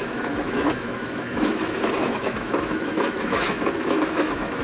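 Nama J2 cold-press juicer running, its slow auger pressing whole fruit and vegetables: a steady motor hum with irregular cracks and crunches every second or so.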